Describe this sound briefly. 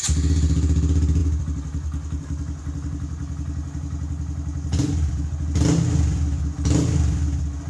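Honda Grom's 125 cc single-cylinder four-stroke engine through a Yoshimura exhaust with the baffle removed.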